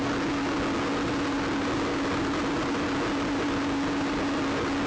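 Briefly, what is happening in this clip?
Personal watercraft engine running at a steady cruising speed, one unchanging hum, under a loud rush of water and spray along the hull.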